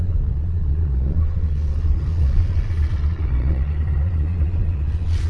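Steady low rumble of vehicles idling and creeping through floodwater, with a short hiss about five seconds in.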